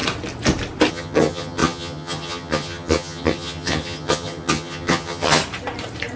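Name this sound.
potato masher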